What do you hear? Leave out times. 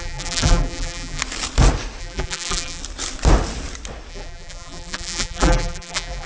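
Dry hay rustling and crackling as gloved hands pull the baling twine out of a square hay bale, with four sharp, louder jerks spread through it.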